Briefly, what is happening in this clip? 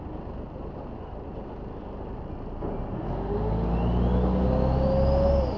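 Tourist boat's engine running with a steady drone.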